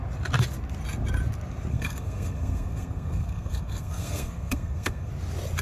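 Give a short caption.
A steel digging tool ticking, clinking and scraping against basalt and loose rock bits in irregular sharp little knocks, prying gently at a nodule that is starting to come loose. A steady low rumble runs underneath.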